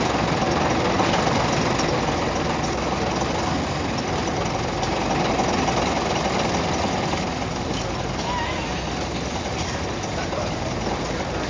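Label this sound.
truck engine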